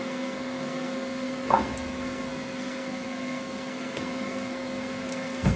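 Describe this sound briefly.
Hwacheon Hi-Eco 31A CNC lathe running with a steady hum.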